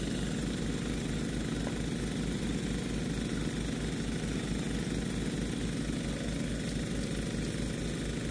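Small gas engines on a floating gold suction dredge running steadily at working speed, driving the dredge's water pump, with a fast, even low thrum. The sound cuts in abruptly at the start.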